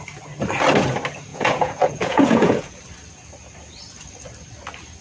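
Rustling and knocking of a net crab trap being handled, in a cluster of irregular noises during the first half.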